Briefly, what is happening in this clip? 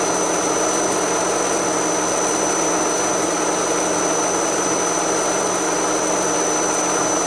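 Milling machine spindle running with a twist drill boring into a clamped metal block.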